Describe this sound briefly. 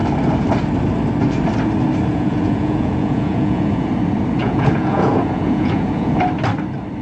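JCB 3DX backhoe loader's diesel engine running steadily under hydraulic load as the backhoe works a pile of large stones.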